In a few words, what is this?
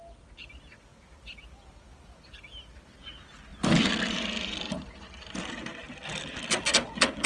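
model plane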